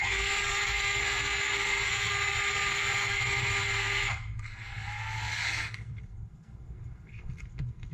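Cordless electric screwdriver with a hex bit driving a screw into an RC crawler's brass axle link mount. It spins up and runs with a steady whine for about four seconds, stops, then gives a shorter, fainter run that speeds up and slows down.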